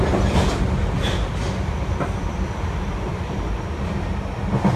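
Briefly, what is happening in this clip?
Running noise inside an Osaka Metro 30000 series subway car with Hitachi IGBT traction equipment: a steady low rumble of wheels on rail with a few sharp clicks, easing off slowly as the train slows into a station.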